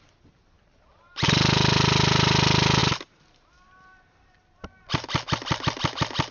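Airsoft rifle firing on full auto: one loud continuous burst of about a second and a half, then after a pause a single shot followed by a long string of rapid shots at about seven a second.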